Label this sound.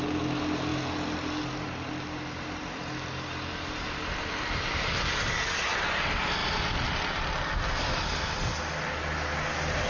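motorcycle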